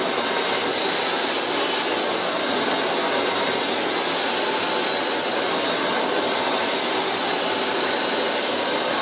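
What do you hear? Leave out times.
Handheld hair dryer running close by, a loud, steady rush of blown air.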